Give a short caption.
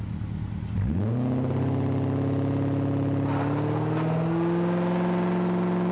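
BMW E34 5 Series wagon's engine through a Dynomax muffler.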